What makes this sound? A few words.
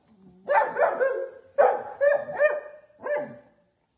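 dog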